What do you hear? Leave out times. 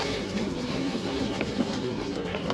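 Steady low rumble inside a parked car, with scattered light clicks and rustles from paper takeout boxes and foil food wrappers being handled.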